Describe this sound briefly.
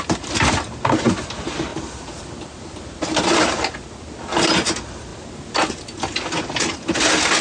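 Someone rummaging through boxes of craft supplies: irregular rustling, crinkling and small knocks.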